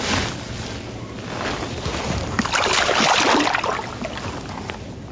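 A hooked bass thrashing and splashing at the water's surface beside the boat, with the heaviest splashing around the middle.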